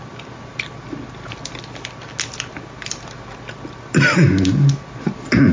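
Chewing and crunching a hard chili candy, a run of small soft clicks, then a loud low burp about four seconds in, followed by a brief throat noise near the end.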